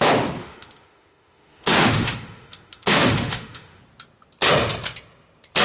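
Five 12-gauge shotgun shots from a Smith & Wesson M&P12 bullpup pump-action, fired with full-power 2¾-inch loads about one to one and a half seconds apart, each with a short echoing tail. Short clicks in between as the pump is racked; the gun is cycling without a hitch.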